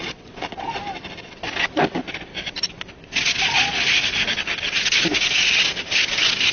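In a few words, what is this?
hand sanding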